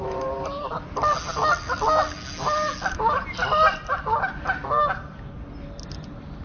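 Geese honking: a quick run of repeated honks through the middle, then a few more near the end.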